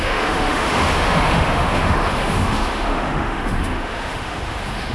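A small hatchback car driving past on a wet street, its tyres hissing on the wet asphalt. The sound swells to its loudest about two seconds in, then eases off.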